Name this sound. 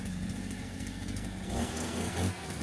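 pole chainsaw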